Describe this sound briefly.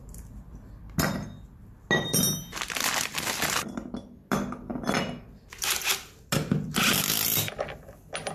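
Workshop tool sounds: metal clanks and knocks from tools and parts, with short runs of a cordless impact wrench on the rear sprocket nuts.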